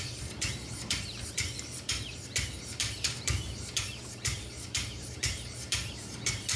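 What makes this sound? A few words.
knife sharpener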